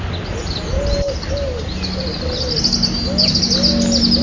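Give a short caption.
Small birds chirping and trilling.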